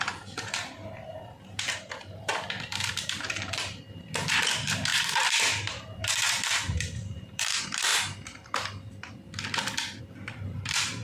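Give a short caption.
Irregular plastic clicks, snaps and rattles of a DX Attache Arrow toy being handled and unfolded from its briefcase form into its bow form.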